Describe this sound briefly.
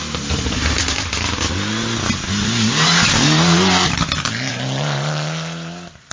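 Mitsubishi Lancer Evolution rally car's turbocharged four-cylinder engine coming on hard and passing close at full throttle, its pitch climbing through quick gear changes, with a few sharp cracks.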